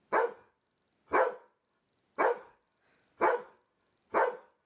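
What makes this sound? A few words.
dog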